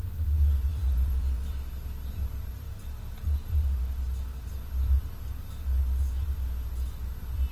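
Low, uneven rumble inside a car's cabin as it crawls in slow traffic, with a faint steady hum above it.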